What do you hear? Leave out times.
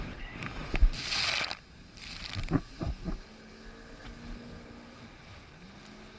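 A jet ski's engine running at speed over choppy water, its pitch stepping up and down as the throttle changes, with the hull knocking and slapping on the chop. Three loud rushing bursts of spray and wind break through.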